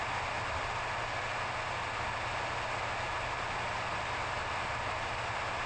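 Steady faint hiss with a low hum underneath: background room noise picked up by a microphone, unchanging throughout.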